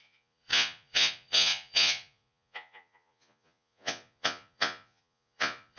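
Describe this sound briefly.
Blacksmith's hand hammer striking hot steel at the anvil, partly on a bolted guillotine-style tool's top die, while a tenon is forged on a bar.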